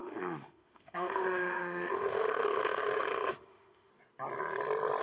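Camel calling: a short call that falls in pitch, then a long call of about two and a half seconds that begins as a clear tone and turns rasping. A second long, rasping call begins about four seconds in.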